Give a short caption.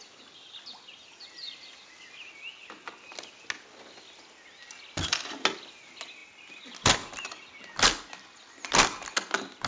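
Birds chirping and singing over quiet outdoor air.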